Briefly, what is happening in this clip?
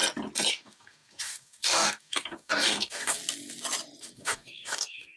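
Chopped banana flower sizzling in hot oil in a clay pot.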